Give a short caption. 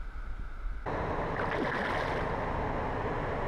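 Hooked pike thrashing and splashing at the water's surface close to the bank, with wind rumbling on the microphone.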